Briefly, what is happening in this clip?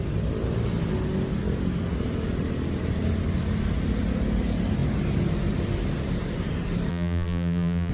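Busy road traffic at close range: motorcycles, cars and buses passing with a steady engine rumble.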